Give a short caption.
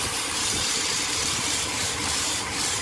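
Power sanding on a lathe: a foam-backed sanding disc is held against a spinning wooden vase, making a steady abrasive hiss over the running motors.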